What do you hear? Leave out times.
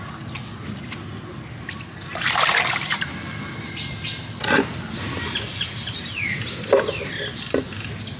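A large kitchen knife chopping a cucumber on a wooden cutting board.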